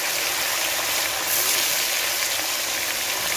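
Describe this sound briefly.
Pieces of red snapper frying in hot oil in an iron kadai: a steady, loud sizzle with scattered small crackles.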